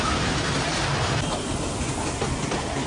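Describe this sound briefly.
Train running on the track: a steady low rumble with sharp wheel clacks over the rail joints now and then.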